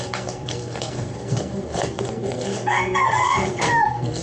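A rooster crowing once, about two and a half seconds in, with a falling end to the call. Under it, clear plastic packaging crinkles as it is unwrapped from a cable.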